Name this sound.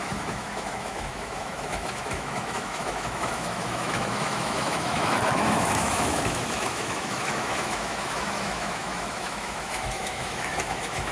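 toy train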